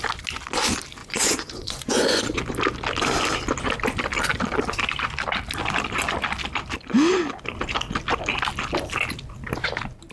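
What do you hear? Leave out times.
Close-miked mukbang eating sounds: a person chewing and biting spicy-sauced seafood, wet smacking with many quick clicks and crunches.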